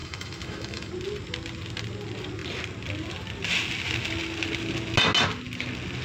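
Food sizzling quietly in a hot wok as cooked rice is spooned in, with a brief louder sizzle about three and a half seconds in. Just after, two sharp clinks a fraction of a second apart as the serving spoon is knocked against the metal wok.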